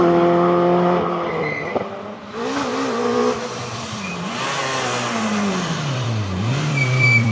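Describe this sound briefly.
Rally car engines at full throttle, several cars in turn: the revs climb and drop back sharply at each gearshift.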